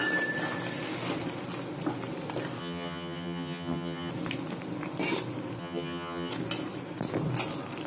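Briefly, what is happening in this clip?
Wooden spatula stirring thick semolina kesari in a non-stick pan: soft scraping and light knocks.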